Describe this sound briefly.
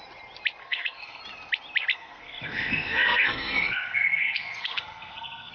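Turkeys gobbling.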